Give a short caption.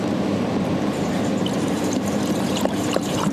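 Purified water pouring steadily from a plastic jerrycan through a funnel into the water chiller's fill port, with a wavering tone running through the pour: the chiller tank being filled.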